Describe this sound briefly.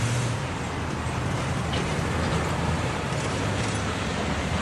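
Road traffic: cars and pickup trucks driving past over the crossing, a steady rush of engine and tyre noise.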